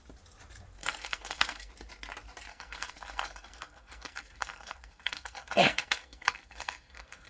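Packaging crinkling and rustling in short, irregular bursts as a fishing lure is worked back into it, with a louder crackle about five and a half seconds in.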